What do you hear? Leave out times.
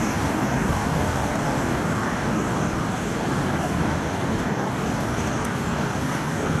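Busy road traffic: cars and vans passing on a multi-lane city road in a steady wash of engine and tyre noise.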